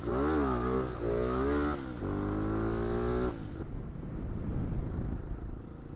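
Hawk 250 motorcycle's single-cylinder engine revved hard for a wheelie: the pitch wavers up and down, then climbs steadily. About three and a half seconds in, the throttle closes and the engine drops back to a low rumble with wind noise.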